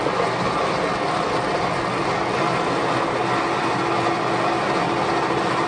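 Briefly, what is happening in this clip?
Small flat-die pellet mill running under load: a 4 HP single-phase 220 V electric motor drives the roller through an oil-filled gear reducer, pressing ground alfalfa through a 5 mm die. A steady mechanical running sound with an even hum and grinding of the roller on the die.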